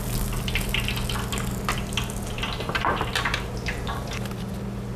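Small horse mackerel deep-frying in a pot of hot oil: the oil crackling and spitting in scattered small pops, with oil dripping as the fried fish are lifted out with chopsticks. A sharp click about three seconds in, over a low steady hum.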